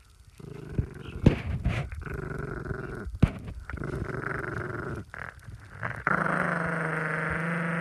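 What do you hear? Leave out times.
Miniature fox terrier growling over its bone: a warning growl at someone coming near. Low growls come in bouts with a few sharp clicks.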